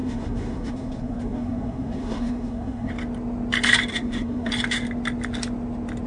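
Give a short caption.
Metal camping cook gear being handled: a few single clinks.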